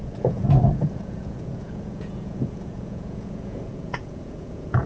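Steady low hum inside a stationary Daihatsu Ayla 1.0 with its three-cylinder engine idling. A car door shuts with a sharp thump right at the start, and a few faint clicks follow later.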